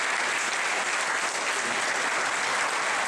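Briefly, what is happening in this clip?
Audience applauding with dense, steady clapping, an ovation at the close of a choral performance, with choir members on stage joining in.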